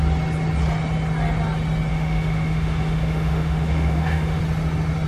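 A steady low mechanical hum with a deep rumble beneath it, unchanging in pitch and level throughout.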